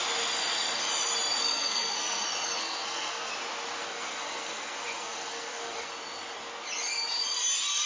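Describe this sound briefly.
Rake of passenger coaches rolling through the station.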